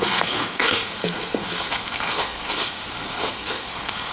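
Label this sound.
card pack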